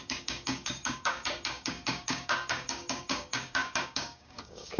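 A hammer tapping rapidly and evenly on the metal inlet flange of a new VW Beetle muffler, about six strikes a second, expanding the flange so the exhaust sleeve will fit. The tapping stops about four seconds in, and one louder knock follows near the end.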